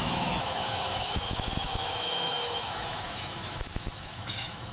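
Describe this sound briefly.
Stick (arc) welding on a steel gate frame.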